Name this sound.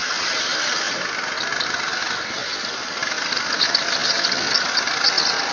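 go-kart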